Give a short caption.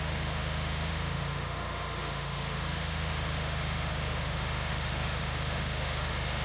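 Vermeer stump grinder's engine running steadily while its cutter wheel works at a stump, the engine note shifting a few times.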